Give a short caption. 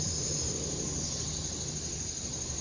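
Insects trilling steadily in a high, even chorus of two layered tones.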